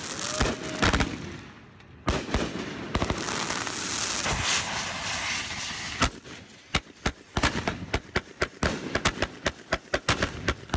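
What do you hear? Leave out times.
Fireworks going off at close range.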